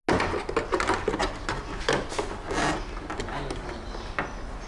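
Hands fitting a metal control-box cover into the plastic casing of an air-conditioner indoor unit: a string of small clicks, taps and scrapes of metal against plastic, with a sharper knock near the end.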